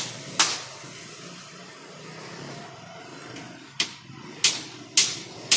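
Sharp clicks or knocks about half a second apart: two near the start, a pause, then four more in the last two seconds. A low steady hum runs underneath.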